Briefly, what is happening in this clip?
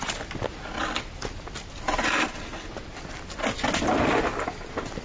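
Wooden poles being handled and laid onto a barn's pole-frame roof: scattered knocks and scraping of wood on wood.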